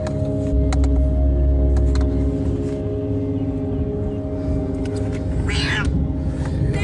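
A cat stranded in floodwater, clinging to a half-submerged car door, meowing twice near the end.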